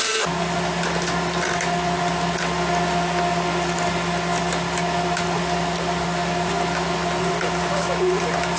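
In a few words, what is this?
ratchet wrench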